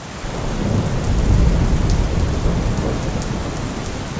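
Rain ambience: steady rain fading in over the first half second, with a low roll of thunder that is strongest about one to two seconds in and then eases into the rain.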